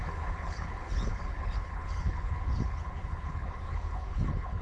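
The Ghan, a long passenger train, rolling past along the track, a steady low rumble of its carriages on the rails.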